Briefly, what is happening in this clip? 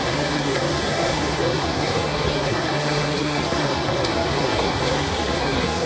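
Large crawler crane's diesel engine running steadily, a low even hum with no change in pitch, while the crane holds a concrete wall panel on its hook.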